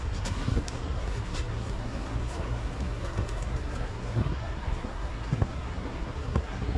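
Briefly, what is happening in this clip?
Footsteps crunching through snow.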